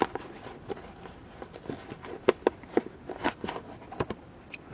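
Packaging being unwrapped by hand from a small OBD2 adapter: irregular crinkles and clicks of the wrapping being handled.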